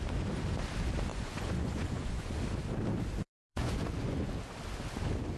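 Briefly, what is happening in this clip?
Wind buffeting the microphone over choppy sea, with waves washing and splashing, a steady rushing noise with heavy low rumble.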